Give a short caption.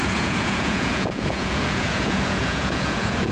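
Loaded covered hopper cars of a CN potash freight train rolling past: a steady rumble of steel wheels on the rails with a low hum, broken now and then by single sharp clicks and bangs.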